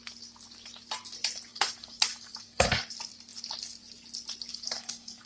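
Eggs frying in butter in a nonstick pan: faint sizzling with scattered crackles, over a faint steady hum. One louder knock sounds about three seconds in.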